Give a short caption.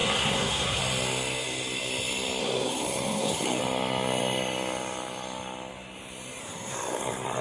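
Cessna Grand Caravan's single Pratt & Whitney PT6A turboprop running as the plane taxis.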